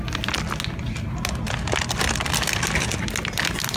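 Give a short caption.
Plastic bags of M&M's crinkling as they are handled on a store shelf.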